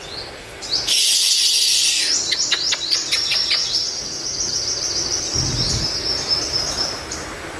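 Male olive-backed sunbird singing: a loud burst of rapid high twittering about a second in, then a long run of quick, high, falling chirps that ends near the close.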